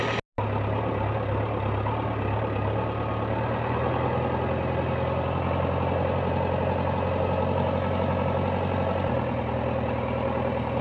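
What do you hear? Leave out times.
JCB 3DX backhoe loader's diesel engine running steadily, its note shifting a few times.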